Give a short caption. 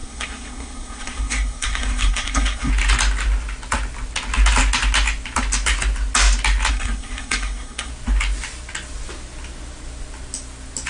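Typing on a computer keyboard: irregular runs of keystrokes.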